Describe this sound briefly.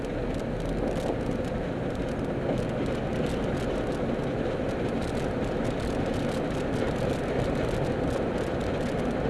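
Steady road and engine noise inside a moving car's cabin.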